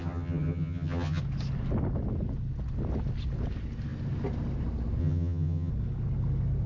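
A sportfishing boat's diesel engine running with a steady low hum, with wind buffeting the microphone. A few sharp knocks sound in the first two seconds and again about halfway through.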